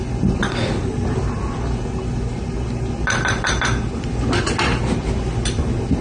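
Small metal spoon clinking against a small glass dish, in a quick cluster of taps about three seconds in and another near five seconds.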